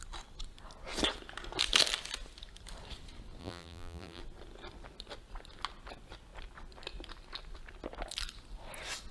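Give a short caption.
Close-miked eating: a person chewing and biting into food, with a run of soft crackly chewing noises and several louder crunchy bites scattered through.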